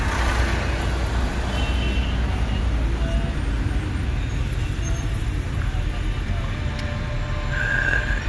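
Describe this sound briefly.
Steady low rumble of tyres and engine heard inside a moving car's cabin.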